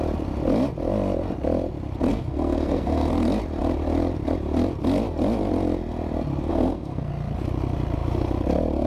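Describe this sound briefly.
2016 Kawasaki KX450F dirt bike's single-cylinder four-stroke engine under way, its pitch rising and falling over and over as the throttle opens and closes and the gears change. Short knocks and rattles from the bike running over the rough track are mixed in.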